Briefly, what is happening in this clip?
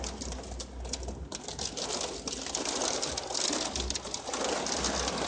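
Heavy rain pelting the car's roof and windows, heard from inside the cabin as a dense, crackling patter over a low steady hum.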